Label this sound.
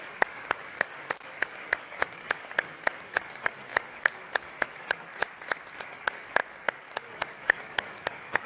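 audience applause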